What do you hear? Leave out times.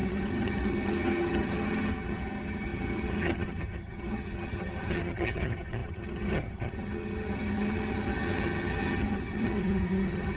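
BMW Compact race car's engine heard from inside the stripped cabin under hard driving, its note rising as it revs and stepping down at gear changes, over heavy road and wind rumble. A few sharp clicks or knocks cut through.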